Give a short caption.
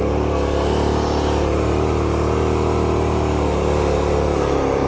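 Yamaha Grizzly 700 ATV's single-cylinder four-stroke engine running at a steady, even pitch, wavering slightly a few times.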